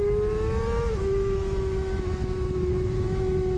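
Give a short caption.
Sport motorcycle engine running hard at high revs, heard from on the bike at speed with heavy wind noise on the microphone.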